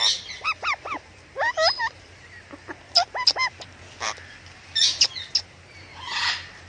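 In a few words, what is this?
chicken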